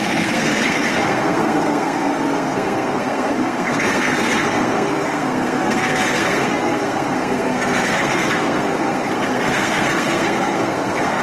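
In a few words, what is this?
diesel locomotive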